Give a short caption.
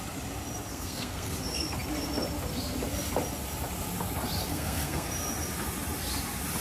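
LMS Stanier Black Five steam locomotive No. 44806 rolling slowly past with its coaches, a low rumble of wheels on rail that grows louder as it comes alongside.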